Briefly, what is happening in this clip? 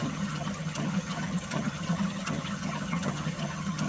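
Water from a 6-inch Rider hot air pumping engine pouring in a steady stream out of its standpipe into a galvanized bucket, with the engine's regular clicking running under the splashing.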